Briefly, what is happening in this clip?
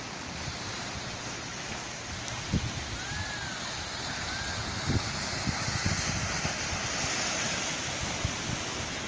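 Sea surf washing and breaking against a rock breakwater, with wind buffeting the microphone in low gusty thumps.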